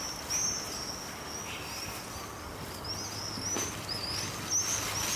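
Small birds chirping in a rapid series of short, high-pitched notes, with a single sharp click just before three and a half seconds in.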